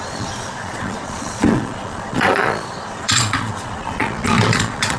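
Hands fitting a drill bit into a metal drill chuck: about four separate knocks, clicks and short scrapes of handling, with the drill's motor not running.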